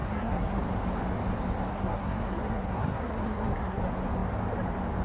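Steady outdoor city background noise: a low, even hum under a constant hiss, with no distinct events.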